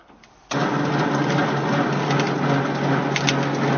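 Winch motor running steadily, starting abruptly about a second in and holding one even pitch, as the line is pulled in through a pulley block on a makeshift boom.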